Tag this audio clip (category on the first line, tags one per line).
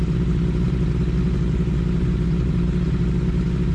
Sound effects > Other mechanisms, engines, machines
Supersport
Ducati
Motorcycle